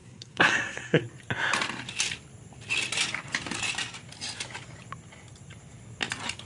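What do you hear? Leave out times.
Scrap mobile-phone circuit boards clattering and clinking as they are sorted by hand and tossed onto piles on a concrete floor: a run of short, irregular clicks.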